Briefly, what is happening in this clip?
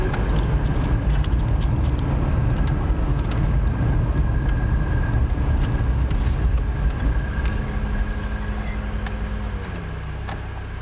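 Car driving, heard from inside the cabin.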